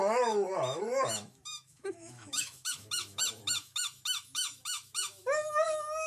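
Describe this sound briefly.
Saluki giving long, wavering howl-like whines that glide up and down, a half-formed howl.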